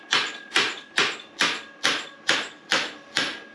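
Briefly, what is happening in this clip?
Hammer driving a brass drift against the seized front axle spindle of a Ducati 999S, knocking it out through the wheel bearings.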